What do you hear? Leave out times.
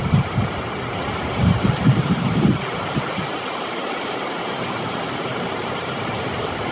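Steady rush of water pouring over a dam spillway and churning below it.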